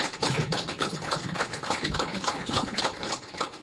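Audience applauding, many hands clapping at once. It cuts off abruptly near the end.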